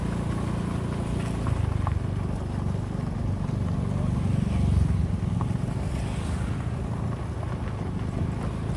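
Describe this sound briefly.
Small motorbike engine running steadily while riding along a dirt path, with wind and road noise. The engine note shifts a little now and then.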